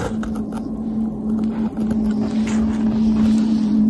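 Steady low mechanical hum holding one pitch, with a sharp click at the start and faint rustling.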